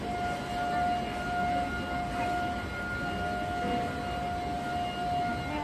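A steady high tone sounds for about five seconds over the general noise of a busy train station.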